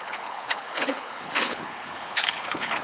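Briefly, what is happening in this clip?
Canvas boat canopy and its folding frame being handled in a storage compartment: fabric rustling with scattered irregular clicks and knocks of the frame and fittings.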